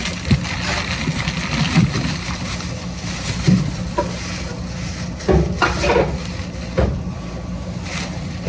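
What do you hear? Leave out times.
Microwave oven running while it heats food: a steady hum with a fan's hiss, with a few knocks of dishes.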